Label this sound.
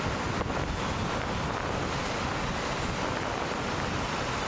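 wind noise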